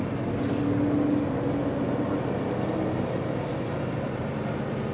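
A heavy truck engine idling steadily, a low even hum that swells slightly about a second in.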